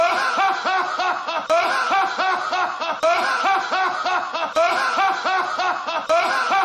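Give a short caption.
A man's loud, hearty laugh, looped over and over in a steady run of rhythmic ha-ha pulses.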